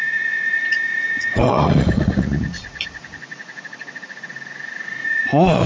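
Steady, high cricket-like chirring, broken twice by loud animal-like vocal calls: one about one and a half seconds in and a second near the end.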